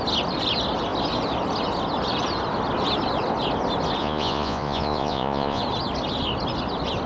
Енисейская ул., Москва, Россия - Not far from Babushkinskaya metro station.
Not far from Babushkinskaya metro station. Near the house on 25 Yeniseyskaya street. You can hear sparrows chirping in the bushes. Cars are driving in the background. Day. The end of a warm winter.
Центральный федеральный округ, Россия, 17 February 2020, 13:21